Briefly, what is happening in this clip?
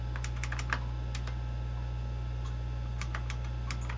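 Keystrokes on a computer keyboard in scattered bursts of clicks, with pauses between them, over the computer's steady low hum.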